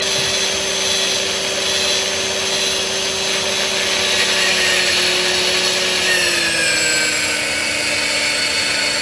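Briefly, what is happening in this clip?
Magnetic drill press (mag drill) motor running as it drills a hole in a steel plate.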